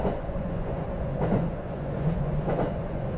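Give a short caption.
Train running, heard from inside the carriage.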